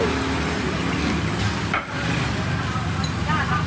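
Steady street noise with motorbike engines running, a light clink about halfway through and a sharp knock just before the end, typical of utensils and a knife at a food stall.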